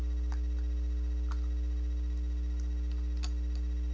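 Steady electrical mains hum, the loudest sound throughout. Over it, about four small clicks of plastic Lego bricks being handled and tapped on a wooden table.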